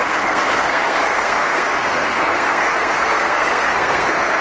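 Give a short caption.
Large seated audience applauding, a dense, steady clapping that holds at one level throughout.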